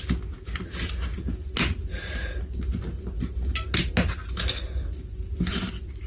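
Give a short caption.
Scattered sharp clicks, snaps and scrapes of a metal pick prying the metal connecting strips off the cells of a lithium-ion battery pack.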